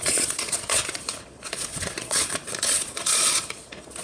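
Brown paper bag being torn into strips by hand: a run of short, sharp rips, about six or seven, with paper rustling and crinkling between them.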